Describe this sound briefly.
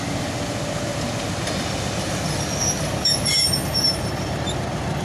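Pakistan Railways HBU-20 diesel locomotive rolling slowly past at close range, its engine running with a steady, low, pulsing drone.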